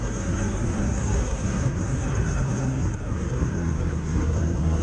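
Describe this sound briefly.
A motorcycle being ridden along a road: steady wind rush on the microphone over the engine's low drone.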